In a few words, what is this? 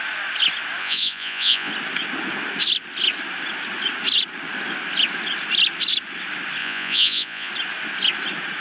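osprey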